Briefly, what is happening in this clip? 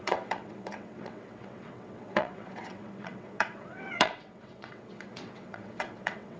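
Metal paint-can opener levered around the rim of a gallon paint can's lid: irregular sharp metal clicks and taps.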